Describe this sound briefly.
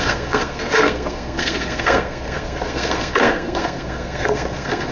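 Paper letter cards being pulled out of and slid into a wooden card stand.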